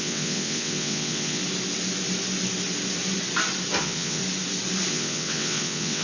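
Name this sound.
fan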